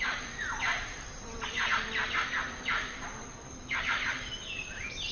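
Birds calling: a busy chatter of harsh, squeaky calls, many of them sweeping down in pitch and overlapping one another.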